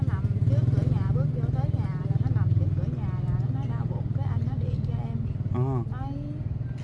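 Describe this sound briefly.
A steady low engine drone runs without a break under a woman talking.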